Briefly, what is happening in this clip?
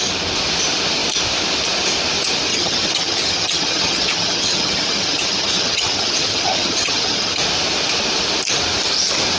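A person chewing food, with sharp wet mouth clicks at irregular intervals.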